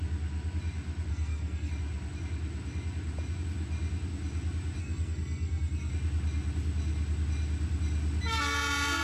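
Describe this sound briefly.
Diesel freight locomotive approaching slowly with a deep, steady engine rumble.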